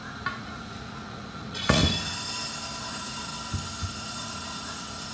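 Thick 12 mm glass snapping along its scored cut line: one sharp, loud crack about two seconds in, with a short ringing tail. A light click comes before it and a couple of faint knocks follow.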